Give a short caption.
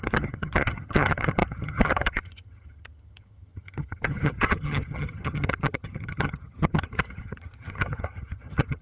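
Handling noise on the camera: a nylon rain jacket rustling and scraping against the microphone, with many small knocks and clicks.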